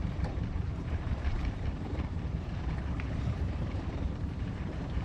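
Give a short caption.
Boat moving at trolling speed: the outboard motor runs with a steady low rumble, mixed with wind on the microphone and water moving along the hull.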